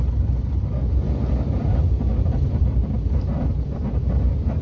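Steady, loud rumble of a turboprop airliner's engines and airflow, heard inside the cabin as the aircraft rolls along the runway.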